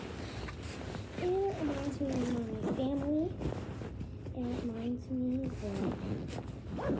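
A zipper on a fabric bag being worked and the fabric rustling as it is handled during packing, with a girl's voice making short, wavering pitched phrases without clear words over it.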